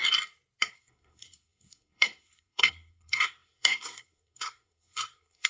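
Metal spoon scraping and clinking against a terracotta clay bowl while stirring diced boiled potatoes and chopped coriander: about a dozen short, uneven clinks and scrapes.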